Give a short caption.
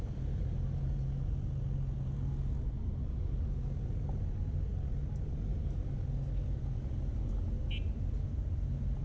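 Steady low rumble of city street traffic.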